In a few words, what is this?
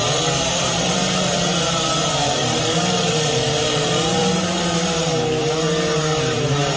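chainsaw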